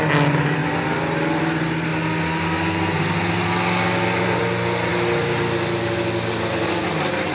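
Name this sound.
race car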